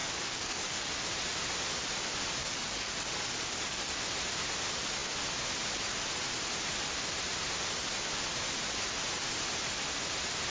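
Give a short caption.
Analog television static: the steady hiss of a TV set picking up no signal.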